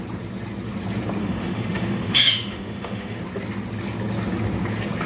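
Kitchen tap water running into a metal bowl of raw chicken pieces as they are rubbed and rinsed by hand, a steady splashing. Two short high chirps cut through, one at the start and another about two and a half seconds in.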